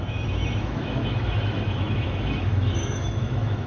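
A steady low rumble with a faint hiss and no distinct event.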